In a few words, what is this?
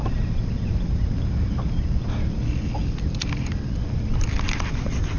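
fishing reel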